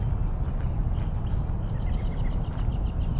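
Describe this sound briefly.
Birds chirping and trilling over a steady low rumble of wind and road noise from a moving motorbike.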